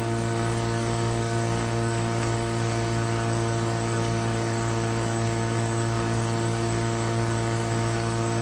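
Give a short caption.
Steady electrical mains hum, one low tone with a stack of even overtones, unchanging throughout.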